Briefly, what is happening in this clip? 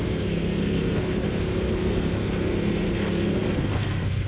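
Vee Two Ducati Alchemy's V-twin engine running at a steady road speed, with wind rushing past the microphone.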